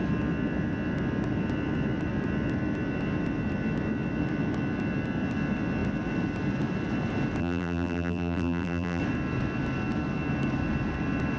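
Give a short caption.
Airbus A320-200's jet engines spooling up to takeoff power, heard from the cabin over the wing.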